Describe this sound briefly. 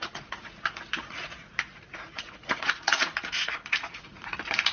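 Crinkly paper wrapper around a potted plant being gripped and peeled off, crackling and rustling in many quick irregular bursts.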